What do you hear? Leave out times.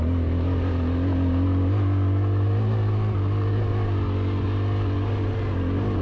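AKT TT 200 DS motorcycle's single-cylinder engine running at steady throttle under way.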